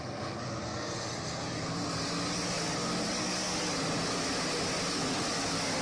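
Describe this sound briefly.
A pack of 305 sprint cars' small-block V8 engines racing at full throttle on a dirt oval, a loud, continuous mass of engine noise rising and falling in pitch.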